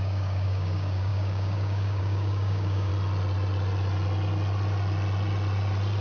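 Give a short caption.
International 1256 tractor's six-cylinder turbo diesel running steadily under heavy load, with the New Holland 790 forage harvester it pulls chopping corn.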